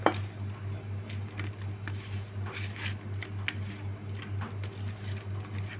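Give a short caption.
Fingers kneading flour and spice powders with curd into a thick paste in a steel plate: soft wet squishing and patting.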